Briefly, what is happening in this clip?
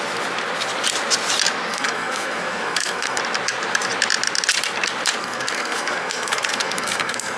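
Plastic parts of a Robots in Disguise Optimus Prime Transformers figure clicking, rattling and scraping as it is handled and its limbs and pieces are moved. The clicks come in scattered clusters.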